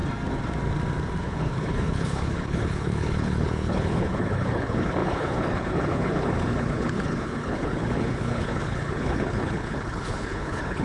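Motorcycle engine running steadily at road speed, heard from the moving bike together with wind and road noise.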